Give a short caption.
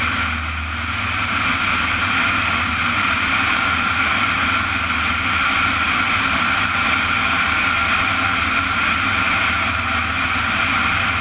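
Propeller aircraft engines running in close formation flight, a steady loud drone mixed with rushing wind over a wing-mounted microphone.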